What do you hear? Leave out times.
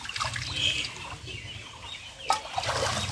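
Pond water sloshing and splashing as a man wades and works his hands through it around a large pot.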